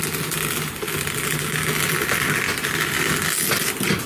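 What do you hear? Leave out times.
Tape being peeled off cartridge paper, with crinkling and rustling as the strips come away and are handled.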